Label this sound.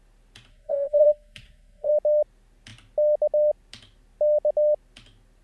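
Morse code tone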